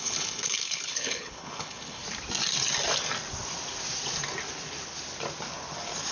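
Sleeping baby elephant's breathing: hissing, snorting puffs of breath. The loudest come about half a second in and about two and a half seconds in, with softer ones after.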